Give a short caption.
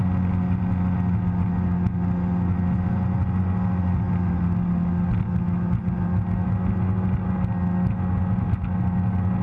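Sea-Doo personal watercraft's engine and jet drive running steadily at cruising speed, about 30–35 mph, a constant loud drone, with water and wind rushing past.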